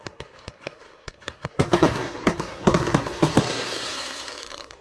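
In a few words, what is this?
firework cake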